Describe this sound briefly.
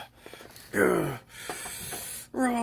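A man's voice making short gasps and grunts.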